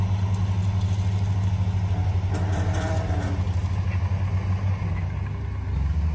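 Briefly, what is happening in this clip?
Heavy dump truck's diesel engine running steadily while its hydraulic hoist tips the overloaded bed.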